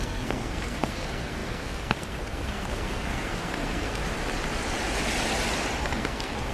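Steady rain falling on pavement and road, with the tyre hiss of a car on the wet street swelling about four and a half seconds in and then fading.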